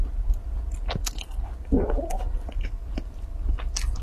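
Close-miked chewing of a soft, crumbly Chinese mooncake, with scattered small wet mouth clicks and a brief fuller mouth sound about two seconds in, over a steady low hum.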